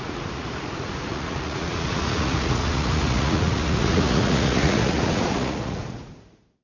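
Sea waves washing, a steady rush of surf that swells toward the middle and fades away near the end.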